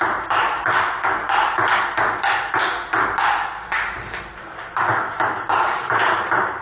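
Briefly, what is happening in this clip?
Table tennis rally.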